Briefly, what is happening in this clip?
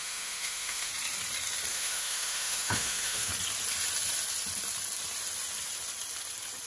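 Two ribeye steaks sizzling in a hot oiled frying pan, searing on high heat.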